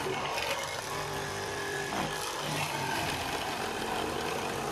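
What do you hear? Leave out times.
Hollow-chisel mortising machine running, its chisel and auger plunging again and again into a hardwood beam to cut a mortise.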